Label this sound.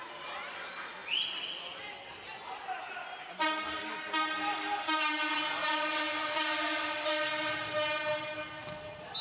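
horn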